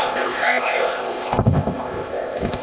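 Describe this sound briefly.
Ringside sound of a live boxing bout: people shouting.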